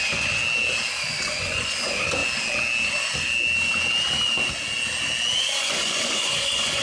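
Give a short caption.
Electric hand mixer running steadily, its beaters creaming cream cheese in a bowl, with a high motor whine that wavers slightly in pitch.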